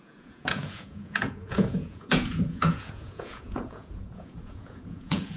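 A string of irregular knocks and bumps, a dozen or so, starting about half a second in.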